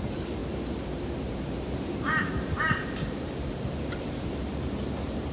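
Rainbow lorikeet giving two short, harsh screeching calls about half a second apart, a little over one and a half seconds in, with a few faint high chirps before and after.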